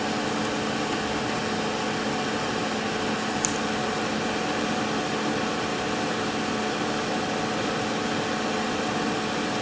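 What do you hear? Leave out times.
A steady mechanical hum with a few constant tones, like a small fan or motor running.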